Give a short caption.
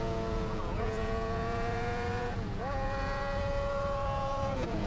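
Engines of a Dodge Charger Scat Pack with its 392 V8 and a Suzuki GSX-R600 inline-four sport bike running hard side by side, heard from inside the car. The engine note climbs with speed.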